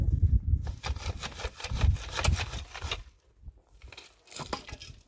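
Wood being worked by hand: a run of irregular scraping and cracking for about three seconds, then a few short scrapes near the end.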